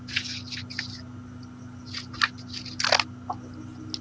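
Scattered short rustles and crackles, about a dozen brief noises, the loudest a little after three seconds in, over a steady low hum.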